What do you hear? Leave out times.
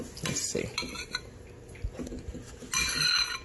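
Metal spoon clinking against a ceramic bowl of stew a few times.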